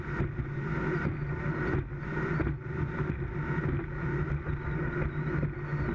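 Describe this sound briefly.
Speedboat engine running steadily at high speed, with wind buffeting the bow-mounted camera's microphone in irregular gusts.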